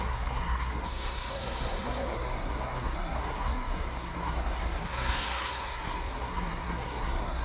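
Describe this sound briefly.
Marcopolo Paradiso G7 coach's diesel engine running steadily as the coach pulls away slowly.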